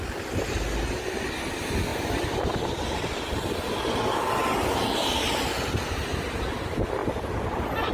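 Outdoor riverside background noise: wind buffeting the microphone over a low, steady rumble, with a few faint knocks in the second half.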